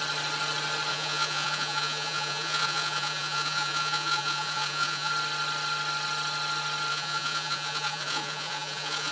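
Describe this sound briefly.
Metal lathe running steadily.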